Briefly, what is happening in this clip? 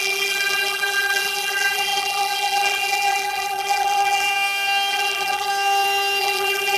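CNC router spindle running with a steady high-pitched whine while its small bit mills a groove along the edge of a wooden cutting board.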